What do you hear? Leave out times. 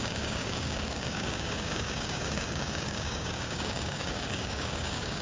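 Small 'Star Drops' ground fountain firework spraying sparks with a steady hiss.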